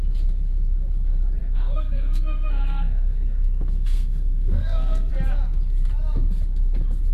Puli Township, Nantou County - Inside the bus
Inside the bus
Nantou County, Taiwan, 6 May 2016